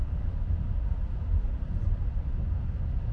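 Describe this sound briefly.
Keihan Limited Express electric train running, heard from inside the passenger cabin.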